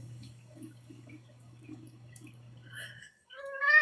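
Electrolux front-load washing machine running: a steady low hum with soft, evenly repeating swishes of the tumbling drum, which cuts off about three seconds in. Near the end comes a short, louder rising call, a meow from the Siamese cat.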